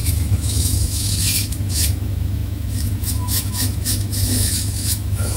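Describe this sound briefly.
A razor blade scraping through lathered stubble in short, faint, crackly strokes that come in clusters, over a low steady hum.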